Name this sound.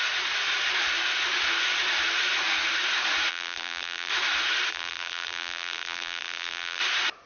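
ATV starter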